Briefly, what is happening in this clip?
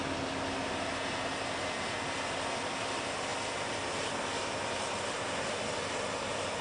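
New Holland CR8.80 combine harvester and a Fendt Vario tractor with its grain wagon running together while harvesting: a loud, steady machine drone.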